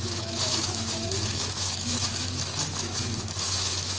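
Clear plastic bag crinkling and rustling as breaded chicken chunks are shaken out of it onto a plastic cutting board, over a steady hiss.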